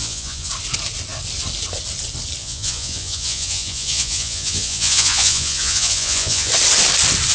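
A dog sniffing and snuffling close to the microphone: a run of short quick sniffs, with a louder burst near the end.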